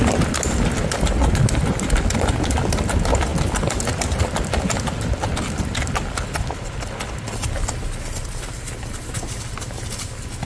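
Hoofbeats of a ridden horse on a dirt road, a quick, even run of clicks and crunches that grows fainter through the second half.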